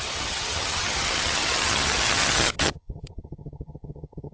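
Static hiss fading in and growing steadily louder, then cut off suddenly a little over two seconds in and replaced by a muffled, irregular crackle.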